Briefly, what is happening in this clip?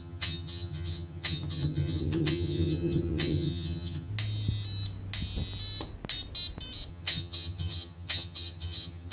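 Homemade CMOS step sequencer (CD40106 oscillator clocking a CD4040 counter and CD4051 multiplexer) playing a low, buzzy square-wave tone that jumps between pitches as the potentiometer knobs are turned. A sharp click marks each step in a steady train, over a faint high whine.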